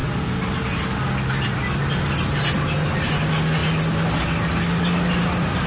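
Cabin drone of a Golden Dragon XML6125 low-entry city bus under way: the engine and driveline hum rises steadily in pitch from about a second in as the bus picks up speed, then holds, with faint rattles over it.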